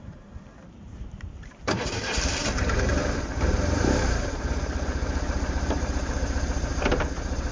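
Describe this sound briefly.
A sharp knock.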